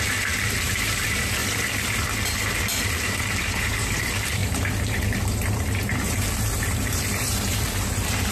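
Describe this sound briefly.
Chicken sausage slices sizzling as they fry in hot oil in a nonstick frying pan.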